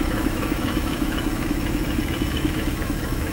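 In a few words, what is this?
engine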